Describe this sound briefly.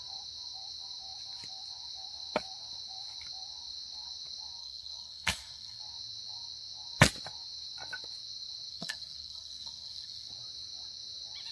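Firewood being split into kindling with about a dozen sharp, irregularly spaced chopping blows, the first the loudest. Steady chirring of crickets runs underneath.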